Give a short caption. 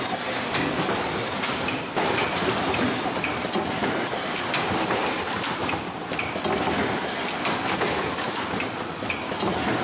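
Hamrick 300D automatic case packer running: a loud, steady mechanical clatter of conveyors, pneumatic actuators and product being packed into cardboard cases.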